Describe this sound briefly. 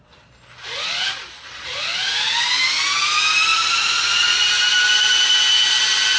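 Power drill spinning a salvaged washing-machine motor as a generator into a 48-volt battery bank.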